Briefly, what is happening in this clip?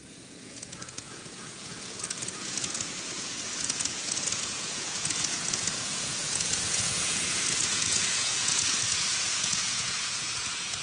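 A KATO N-gauge model of a 185 series 200 electric train running on ballasted plastic-roadbed track: the hissing rumble of its motor and wheels on the rails.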